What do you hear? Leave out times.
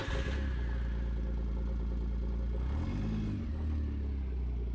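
Kawasaki Mule Pro FXT's 812 cc three-cylinder engine being cranked and started after its oil change. A few short cranking bursts come first.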